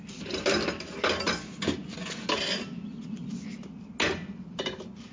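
A wooden loading ramp being pulled out of a homemade steel hitch-mounted motorcycle carrier and set down on concrete: a run of irregular clanks, knocks and scrapes, the loudest about half a second in and near the end.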